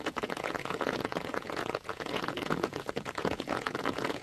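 Rain pattering hard: a dense, steady crackle of many small drop hits.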